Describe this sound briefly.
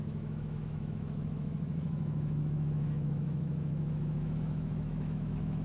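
Supercharged 4.6 SVT V8 engine of an early Ford Bronco running low and steady as it crawls up a rutted off-road trail, swelling slightly with throttle a couple of times.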